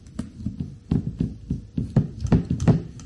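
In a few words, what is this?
hand tool handling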